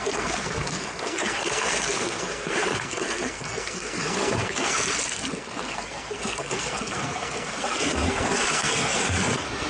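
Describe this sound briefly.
Small lake waves lapping and splashing against a stone shore edge, coming in irregular surges.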